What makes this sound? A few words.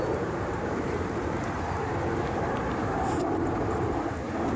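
engine noise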